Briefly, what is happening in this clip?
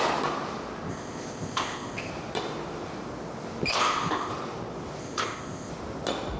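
Badminton rackets hitting shuttlecocks in a feeding drill.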